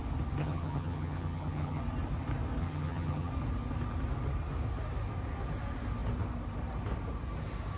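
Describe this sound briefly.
Alstom NS-16 rubber-tyred metro train running between stations, heard from inside the car: a steady deep rumble.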